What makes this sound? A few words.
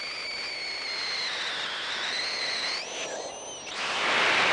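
wind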